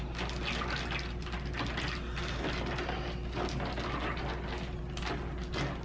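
Metal spoon stirring dry kibble soaking in liquid in a stainless steel pan: a wet stirring sound with many small irregular clicks as the spoon and pellets knock against the pan.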